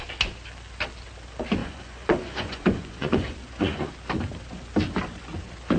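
Footsteps and knocks on wooden boards, about two a second, with two sharp knocks right at the start.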